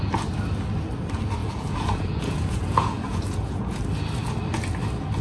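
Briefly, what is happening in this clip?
Boiled potatoes and chickpeas being mashed in a bowl, with a few light knocks of the utensil against the bowl over a steady low hum.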